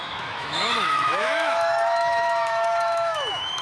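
Several voices shouting together in a long, held cheer, starting about a second in and dying away near the end, over the din of volleyball play and a crowd in a large hall. A thin, high steady tone comes in near the end.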